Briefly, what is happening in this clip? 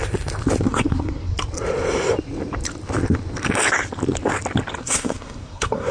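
Close-up eating sounds of a man chewing a handful of rice and mutton curry: wet lip smacks and mouth clicks throughout.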